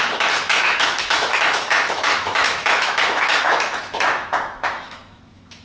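A small audience clapping, the claps coming thick and even, then thinning out and dying away about four and a half seconds in.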